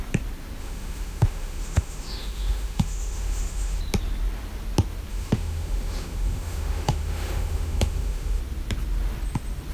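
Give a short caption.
A stylus tapping on an iPad's glass screen while drawing.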